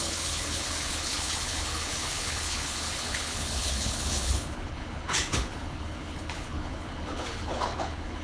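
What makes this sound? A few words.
water tap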